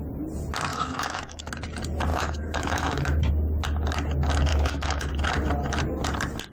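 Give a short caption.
Small clicks and rattles of polymer clay charms and their metal findings knocking against each other and the plastic compartment box as fingers rummage through them.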